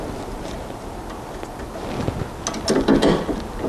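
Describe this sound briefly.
Hand tools loosening a car's sway bar end link nut: ratchet clicks and metal-on-metal clinks of the wrench on the link, in scattered bursts with a short metallic ring.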